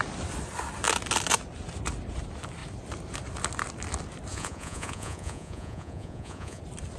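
Hiker's footsteps and trekking poles scuffing and clicking on rock, with louder scrapes about half a second in and near the end.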